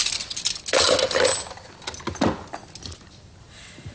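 Cutlery and china clinking and clattering at a dinner table, with a louder cluster of clatter about a second in.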